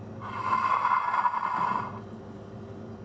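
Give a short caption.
Kitchen work noises over a steady machine hum.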